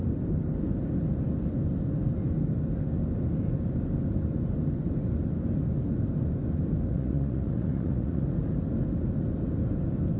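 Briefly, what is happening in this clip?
Steady in-flight noise of a Boeing 737-800 airliner, an even rush of airflow and jet-engine sound with one steady hum, unchanging throughout.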